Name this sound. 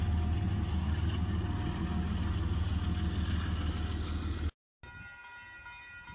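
crossing bell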